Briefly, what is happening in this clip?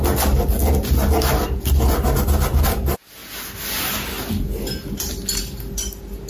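Kitchen knife cutting and scraping through watermelon flesh along the inside of the rind, a dense run of short strokes.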